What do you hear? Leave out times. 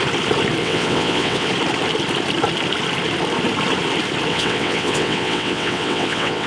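Water pouring steadily from an open tap pipe into a brimming metal basin, splashing and spilling over its rim.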